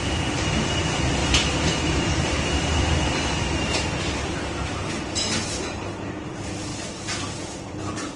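Steady low hum in a home kitchen, slowly fading, with a thin high whine that stops about four seconds in. Scattered sharp clicks and clatter of kitchen work at the counter sound over it.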